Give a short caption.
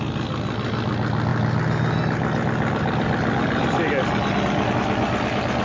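Classic V8-era American cars driving slowly past one after another, engines running at low speed, with people's voices around them.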